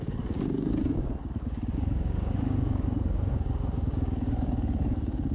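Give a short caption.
Yamaha motocross bike's engine, heard from the handlebars while riding a dirt track, revving up and backing off again and again.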